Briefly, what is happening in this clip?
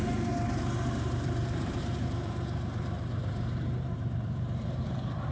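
Empty aluminium coal gondolas of a freight train rolling past close by.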